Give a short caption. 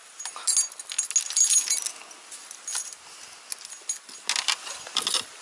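Small metallic clicks and rattles of fishing tackle handled by hand: the weight and hook of a jika rig knocking against a baitcasting reel and rod. The clicks come in small clusters.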